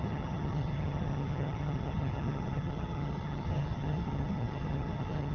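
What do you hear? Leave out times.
Steady car road and engine noise heard from inside the cabin while driving slowly.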